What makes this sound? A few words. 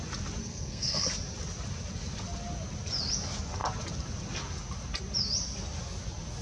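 bird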